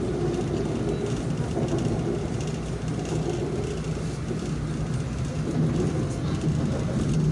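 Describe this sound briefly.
Running noise of an LRT-2 light-rail car heard from inside.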